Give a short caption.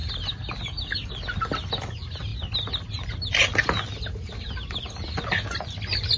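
A flock of young chickens peeping in quick high chirps that never stop, with a few lower clucks here and there.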